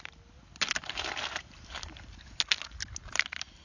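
Sharp clicks and knocks, irregular, about one or two a second, of large freshwater snail shells clacking against each other and against a wire basket as snails are handled and set down in it.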